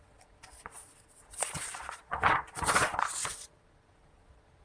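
Sheets of paper being handled and turned over, rustling in several bursts that stop about three and a half seconds in.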